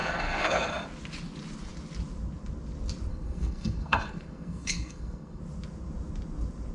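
Metal knife and fork clinking and scraping on a ceramic plate while cutting pieces of fried cauliflower, with a sharp clink about four seconds in and another about a second later. A brief rustle near the start.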